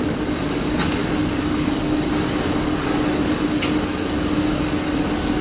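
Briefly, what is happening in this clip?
WMTCNC CK6166 CNC lathe running, its spindle turning a steel workpiece under the cutting tool.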